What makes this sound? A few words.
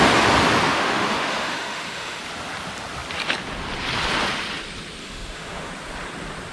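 surf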